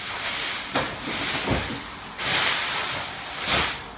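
Plastic packaging rustling and crinkling in several bursts as a boxed drone is pulled out of its wrapping, with a few soft knocks of the cardboard box.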